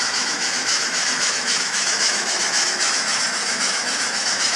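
Model steam locomotive's sound decoder giving an even, rapid steam chuff over a steady hiss as the model train runs along the track.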